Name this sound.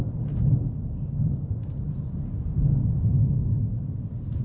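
thunder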